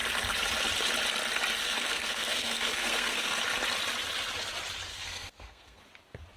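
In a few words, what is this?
rushing noise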